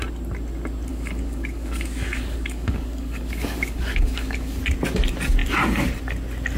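Cat licking a cat candy treat ball: faint, wet tongue clicks and smacks, coming more often from about three and a half seconds in.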